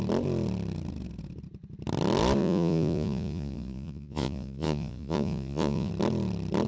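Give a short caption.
Yamaha MT-07's parallel-twin engine revved from idle in repeated short throttle blips through a Zard exhaust with its dB-killer removed, each rev rising and falling quickly back to idle.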